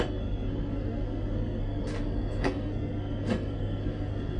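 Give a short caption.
Steady hum in the driver's cab of a Regio 2n (Z 57000) electric multiple unit.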